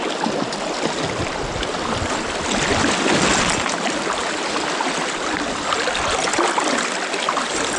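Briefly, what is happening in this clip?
River rapids rushing: a steady wash of fast-moving water, with a few short splashes or knocks now and then.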